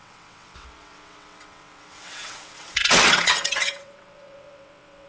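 A ceramic vase smashing against a table top about three seconds in, shattering into pieces with a sudden crash and about a second of clinking shards.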